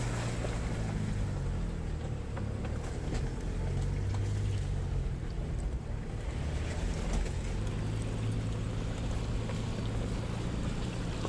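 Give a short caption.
A 4x4's engine heard from inside the cabin, working at low speed over a stony riverbed, its note rising and falling as the revs change. Water splashes and gravel noise come from under the wheels, with a couple of brief louder splashes.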